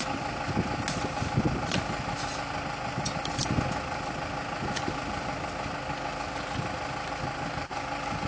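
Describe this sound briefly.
A steady idling engine, with scattered sharp clicks, knocks and scrapes from corrugated plastic drainage tile being cut and a plastic tee fitting worked onto it.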